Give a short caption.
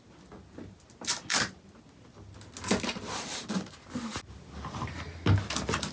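Irregular clicks, knocks and rustling of thin peel-and-stick wood planks being handled and pressed onto a wall. There are a few longer rasping stretches among the clicks.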